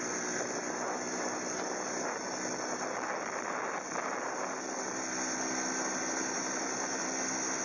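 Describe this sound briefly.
Honda Super Cub 90's single-cylinder four-stroke engine running steadily as the bike is ridden along, over a steady rush of wind and road noise.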